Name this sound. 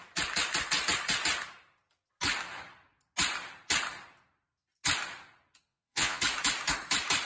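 rifle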